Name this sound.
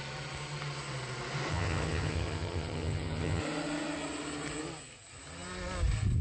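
drone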